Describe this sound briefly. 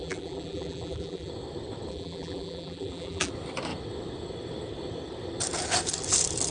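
Metal camp kitchen gear being handled: many separate clicks, clinks and taps as items are set down and a folding metal coffee dripper is opened.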